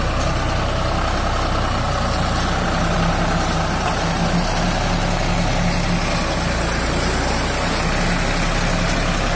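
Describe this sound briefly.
Deutz-Fahr 4050E tractor engine running steadily as it pulls and drives a round baler through straw.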